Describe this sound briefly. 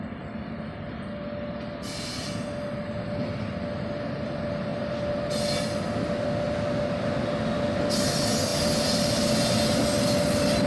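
WAP-5 electric locomotive and passenger coaches of an express train rolling slowly past as the train brakes into the station. The sound gets louder as the locomotive draws level, with a steady hum and high wheel and brake squeals that come and go several times.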